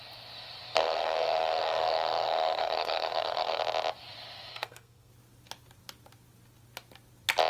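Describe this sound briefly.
Paging transmitter's 27.255 MHz data signal heard through a handheld scanner's speaker.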